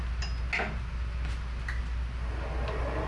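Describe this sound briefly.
Drill press running.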